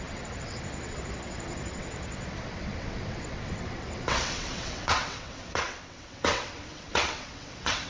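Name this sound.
wood chopping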